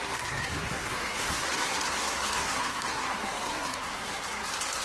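Steady noise of road traffic, cars driving along the street, with a low rumble under an even hiss.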